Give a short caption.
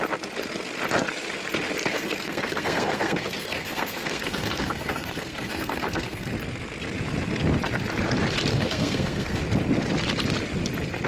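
2008 Intense Tracer full-suspension mountain bike riding down a rocky trail: a continuous clatter of tyres over loose stones, with the chain and frame rattling at each knock.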